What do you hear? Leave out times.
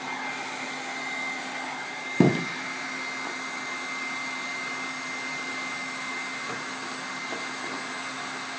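Hot-air heat gun blowing steadily with a high whine, heating vinyl wrap film as it is stretched.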